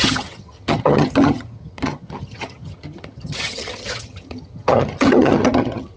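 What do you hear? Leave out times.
Plastic-bristled broom sweeping a wet tiled floor, a run of uneven swishing strokes.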